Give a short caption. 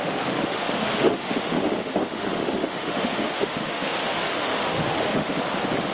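Heavy Mediterranean surf breaking and churning against rocky cliffs in a continuous rush, with wind blowing on the microphone.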